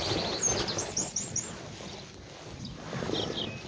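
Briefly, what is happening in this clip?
A small songbird singing.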